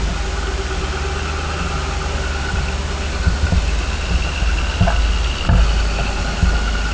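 V8 off-road vehicle's engine idling steadily, with a few short knocks, the loudest just before five and a half seconds in.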